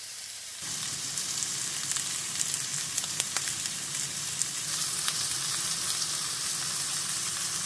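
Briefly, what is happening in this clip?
Burger patties and red onion slices sizzling in a ridged grill pan under slices of melting cheese, with scattered small pops.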